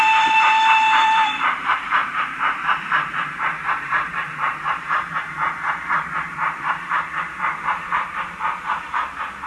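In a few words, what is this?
model train sound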